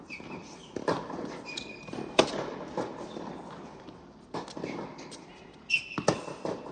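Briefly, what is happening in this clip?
Tennis rally on an indoor hard court: a tennis ball being struck by rackets and bouncing, a run of sharp hits that echo in the hall, mixed with short shoe squeaks on the court surface.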